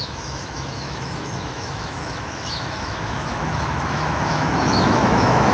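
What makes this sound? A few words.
bin lorry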